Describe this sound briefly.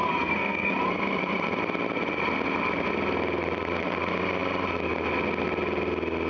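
Motorcycle engine running at steady road speed, its pitch easing and rising a little as the bike slows and speeds up, over a constant rush of wind and road noise.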